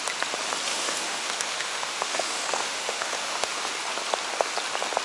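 Steady rain falling on a lake's surface: an even hiss with many scattered sharp ticks of individual drops.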